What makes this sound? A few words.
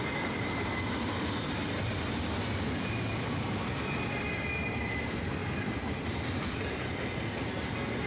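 freight train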